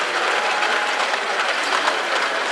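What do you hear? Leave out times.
Model trains running along a layout's track: a steady whir with many small rapid clicks of the wheels over the rail joints.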